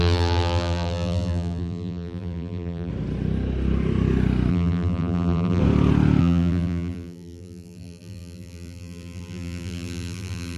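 Motorcycle engine running under throttle, its note growing louder to a peak, then dropping away sharply about seven seconds in to a quieter, steady low running. Two sharp knocks right at the start.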